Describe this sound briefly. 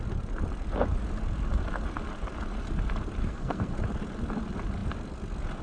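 Bicycle riding down a rough mountain trail: tyres rolling over stones and the bike rattling.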